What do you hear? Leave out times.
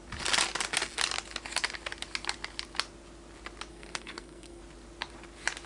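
Dry sheet gelatin crinkling and crackling as it is handled and laid into a glass bowl of ice water, in three short bursts with a few single clicks after. A faint steady hum runs underneath.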